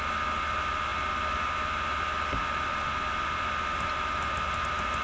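Steady electrical hum and hiss of a computer recording setup, a low mains-type hum with a thin steady whine above it, and a faint click about two and a half seconds in.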